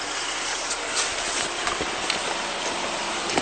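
Steady outdoor background noise picked up by a body-worn camera's microphone, with a few faint clicks and a sharper click near the end.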